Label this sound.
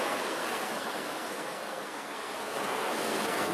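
surf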